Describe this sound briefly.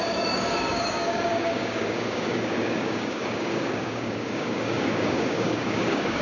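Two DR Class 232 'Ludmilla' diesel locomotives with their 16-cylinder Kolomna engines working hard at the head of a loaded tank-car train, growing steadily louder as they approach.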